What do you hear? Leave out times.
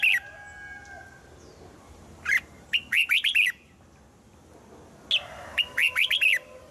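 Red-whiskered bulbul singing.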